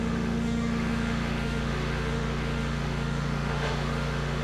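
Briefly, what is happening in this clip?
Lawn mower engine running at a steady speed.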